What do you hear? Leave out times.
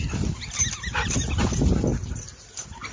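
Siberian huskies vocalizing as they chase and wrestle.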